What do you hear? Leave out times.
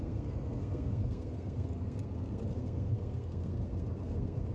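Steady low road and engine noise inside a car's cabin at highway speed, with rain hitting the windscreen and body and the tyres running on a wet road.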